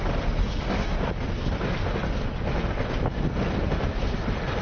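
Container freight train's wagons rolling steadily past on the rails, mixed with wind buffeting the microphone.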